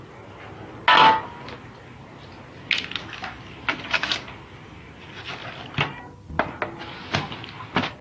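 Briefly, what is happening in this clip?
Knife cutting raw chicken on a metal tray: scattered clinks and knocks of the blade against the metal.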